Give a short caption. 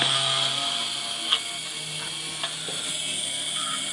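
Drilling machine's spindle motor running with a steady high whine over a low hum as it drills a copper-clad board.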